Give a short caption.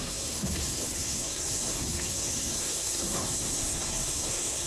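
Narrow-gauge steam locomotive letting off irregular bursts of steam hiss from its cylinders.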